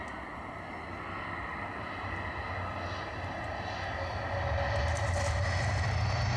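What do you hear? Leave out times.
Twin-engine widebody cargo jet landing and rolling out along the runway.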